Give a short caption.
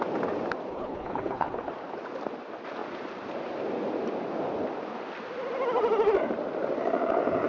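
Steady surf and wind, with animal calls on and off over it.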